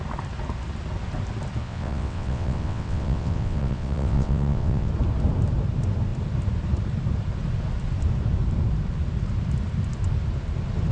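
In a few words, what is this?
thunder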